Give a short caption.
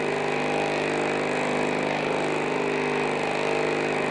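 Experimental pulsed magnetic motor running at a steady speed, its heavy rotor carrying eight large electromagnet coils spinning inside a ring of permanent magnets. It makes a loud, steady machine hum made of several steady tones.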